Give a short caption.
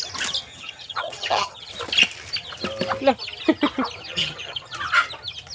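Free-range chickens, hens and young birds, clucking and peeping around the feed.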